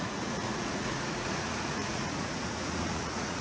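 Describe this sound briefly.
Steady city street ambience dominated by road traffic noise.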